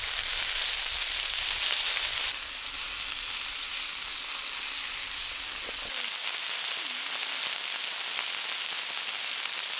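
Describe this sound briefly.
Pork tenderloin pieces sizzling in hot oil on a griddle plate over a campfire. After a quiet stretch.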